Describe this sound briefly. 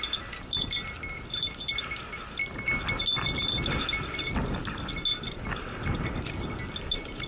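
Hunting dog's collar bell jingling irregularly and without a break as the dog works through the scrub. In places there is rustling of dry brush.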